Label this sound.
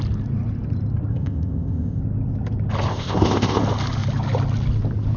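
fish splash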